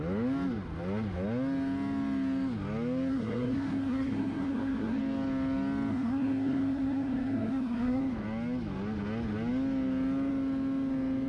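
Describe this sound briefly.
Snowmobile engine revving up and down repeatedly as the sled ploughs through deep powder.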